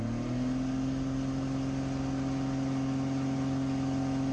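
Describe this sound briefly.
Light aircraft's piston engine and propeller running steadily at low power.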